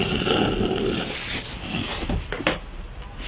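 An old man making wordless noises with his mouth full as he eats bread, in a few short irregular stretches.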